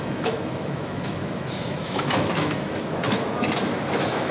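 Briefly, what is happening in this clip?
Shoe-lasting machine working on a leather boot over a steady factory din, with sharp knocks and short hisses at irregular intervals.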